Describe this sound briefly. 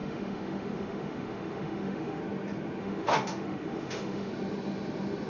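Steady electrical and fan hum inside the cab of an electric train standing at a platform.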